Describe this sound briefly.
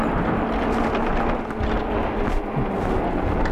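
Wind buffeting the microphone and tyre rumble from a Daymak electric scooter-style e-bike riding along a paved road, with scattered knocks and rattles from the bike over bumps.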